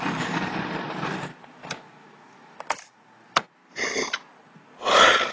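A steady hiss with a low hum that cuts off about a second in. After it come two sharp clicks and two short breathy noises.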